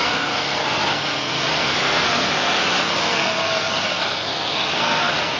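Steady factory-floor din with a motorcycle engine running.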